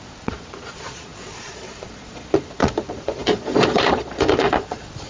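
A panel being handled and fitted back into its opening: a run of knocks and scraping clatter starting about two and a half seconds in, loudest around four to four and a half seconds in.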